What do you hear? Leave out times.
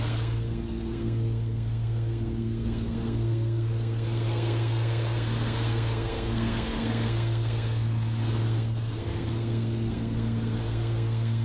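The twin piston engines of a Cessna 414 drone steadily in flight, with a continuous hiss of hail pelting the airframe that swells and eases.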